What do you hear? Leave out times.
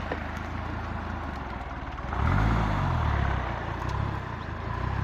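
Off-road 4x4's engine running as it tries to drive out of a mud bog, its front tyres spinning in the mud.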